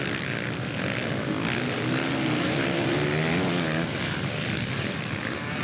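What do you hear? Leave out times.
Several motocross bikes racing, their engines revving up and down through the gears with engine notes rising, falling and overlapping.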